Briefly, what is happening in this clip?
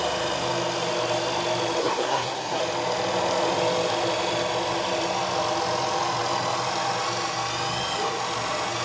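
Electric drill with a spade bit running steadily as it bores into the edge of a wooden door.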